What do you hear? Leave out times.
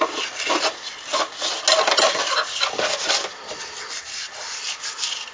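Oily metal parts of a Beckett oil burner being scrubbed and scraped in a pan of carburetor cleaner, in quick irregular strokes with the parts clinking against each other, to clear off carbon.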